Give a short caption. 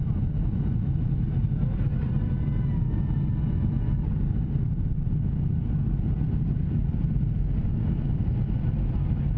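Steady low roar of a Boeing 757 in flight, engines and rushing air heard from inside the passenger cabin on final approach.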